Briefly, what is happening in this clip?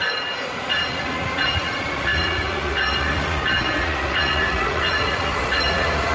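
Grade-crossing bell ringing in a steady, even repeat as an Amtrak ACS-64 electric locomotive approaches.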